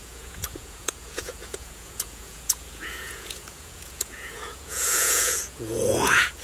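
Wet lip smacks and sharp mouth clicks of a man eating sticky honeycomb off his fingers. About five seconds in comes a loud breathy rush, then a short vocal sound that falls in pitch.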